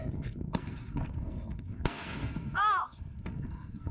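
New Year's fireworks going off around the street: a steady run of cracks and bangs over a low rumble, with a brief hiss about two seconds in. A short voice-like call is heard near three seconds.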